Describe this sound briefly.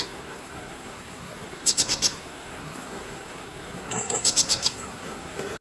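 Small birds calling.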